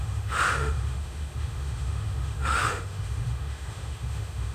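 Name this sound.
breathing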